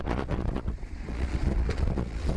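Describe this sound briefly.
Loud wind rumble buffeting the microphone, over the rush and splash of water and spray as a motorboat drives through choppy sea.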